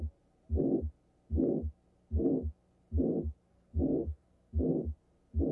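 Carotid bruit heard through a stethoscope on the neck: a whooshing, murmur-like sound with each heartbeat, eight beats at a steady pace, each with short low thumps underneath. A bruit suggests narrowing of the carotid artery.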